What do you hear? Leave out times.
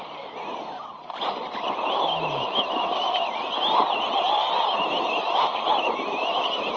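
Electric RC monster truck (Helion Avenge 10MT XLR) driven hard on dirt and gravel: the brushless motor whines, its pitch warbling up and down with the throttle, over the rough noise of the tyres and drivetrain.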